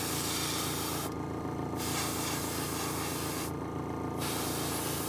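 Airbrush spraying paint in a steady hiss that stops twice, briefly, as the trigger is let off and then resumes, over a steady low hum.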